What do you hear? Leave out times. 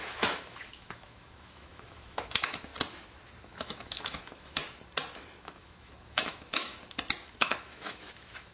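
Knapping a stone point's edge by hand: an irregular string of sharp clicks and short scrapes as a small pointed flaker is pressed against the edge and little flakes snap off.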